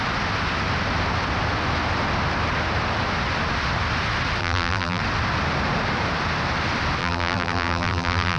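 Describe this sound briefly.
Cessna 140A's engine and propeller droning steadily beneath a heavy, even rush of wind over a microphone mounted on the left wing. Level and tone hold the same throughout, with no change in power.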